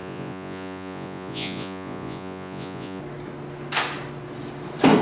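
Light metallic clinks and jingles as a restrained dog shifts on a metal-edged exam table, over a steady low hum. Near the end come two short, louder whooshes of noise, the second the loudest.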